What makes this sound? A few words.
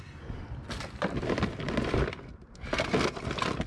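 cables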